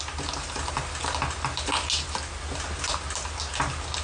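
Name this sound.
stirring stick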